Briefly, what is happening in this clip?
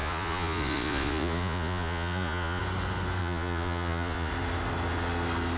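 Kawasaki Ninja 300's parallel-twin engine running hard at track speed, heard from on board with wind noise.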